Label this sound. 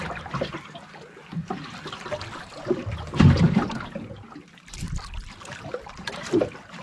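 water lapping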